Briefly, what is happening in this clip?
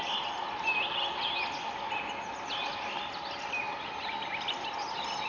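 Eurasian beaver gnawing bark off a stick: a fast, irregular run of small crisp scraping crackles from its incisors, over a steady faint drone.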